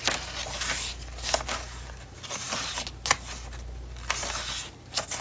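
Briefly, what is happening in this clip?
Paper pages of a handmade journal being turned and smoothed by hand: a run of short paper rustles and flicks at uneven intervals.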